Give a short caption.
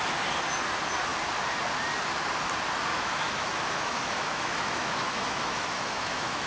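Steady freeway traffic noise: an even, unbroken rush of vehicles.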